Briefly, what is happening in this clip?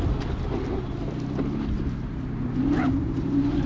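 Outrider Coyote electric 4WD all-terrain vehicle on the move: a steady low rumble of the ride with a few sharp knocks along the way.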